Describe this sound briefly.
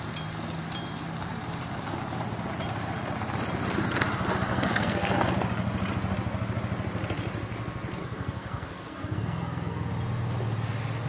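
Vehicle engine running, with road noise from driving on a rough mountain road.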